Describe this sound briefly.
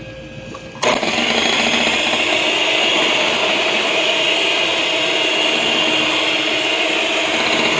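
Electric hand mixer running steadily.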